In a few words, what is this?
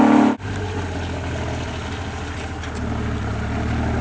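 outboard motor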